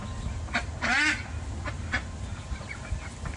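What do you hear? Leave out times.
Domestic ducks calling.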